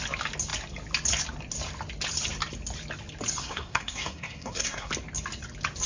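A hand squishing and turning raw chicken wings in a wet soy-sauce marinade in a stainless steel bowl: irregular wet squelches and slaps over a steady low hum.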